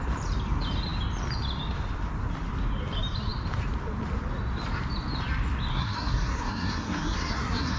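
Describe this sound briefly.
Several small birds singing and chirping at once in quick overlapping phrases, with a steady low rumble underneath.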